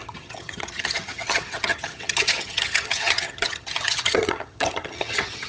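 Small wrapped candy being handled and pulled from a cardboard advent calendar door, its plastic wrapper crinkling: a run of irregular small crackles and taps.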